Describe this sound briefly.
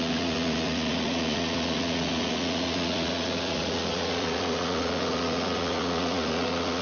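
Cessna 152's four-cylinder Lycoming O-235 engine and propeller running steadily in flight, heard from inside the cabin, with a constant rush of air noise over the engine's hum.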